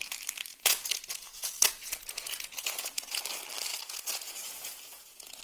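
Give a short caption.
Thin clear plastic bead bag crinkling as it is handled and pulled open.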